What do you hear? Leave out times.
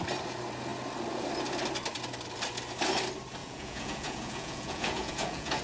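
Natural-gas garbage trucks emptying wheeled trash carts: repeated bangs and clattering as carts are tipped and trash drops into the container.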